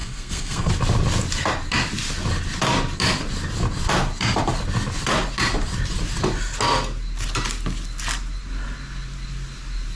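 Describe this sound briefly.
A rolling pin rolling out dough on a floured tabletop, with frequent sharp knocks and clacks as it hits and shifts on the table.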